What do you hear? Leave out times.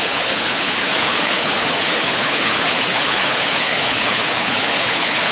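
Ocean surf breaking and washing in: a steady, even rush of whitewater noise with no distinct individual crashes.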